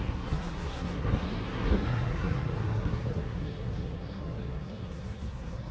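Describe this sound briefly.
Street traffic noise.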